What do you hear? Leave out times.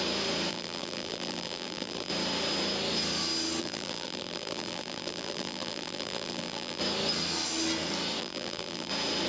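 Cordless drill driving screws in several short bursts with pauses between them.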